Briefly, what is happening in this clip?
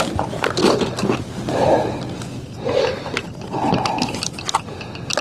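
Irregular crunching and clicking of ice-fishing gear being handled: a plastic pike tip-up with its reel lifted from a tackle box, with crusted snow and ice crunching under a kneeling angler.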